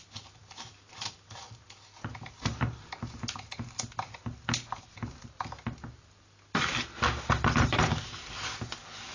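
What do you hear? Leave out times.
Scattered small clicks and taps of needle-nose pliers and a screwdriver working new carbon brushes into the brush holders of a rotary hammer's plastic motor housing.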